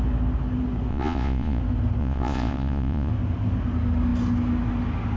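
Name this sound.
rumble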